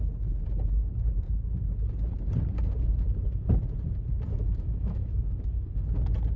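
Land Rover Freelander Td4's four-cylinder turbodiesel pulling steadily in second gear up a muddy, rutted track, heard from inside the cabin. Irregular knocks and clunks from the body and suspension over the bumps, the loudest about three and a half seconds in.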